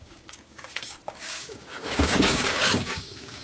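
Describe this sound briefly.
Refrigerator being opened and a plastic crisper drawer slid out.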